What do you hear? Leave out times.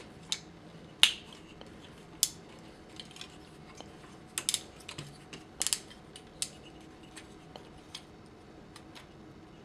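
Plastic clicks and snaps of a transforming robot figure's joints and parts being moved and clicked into place by hand. They come irregularly, with a few sharper, louder snaps among the light ticks.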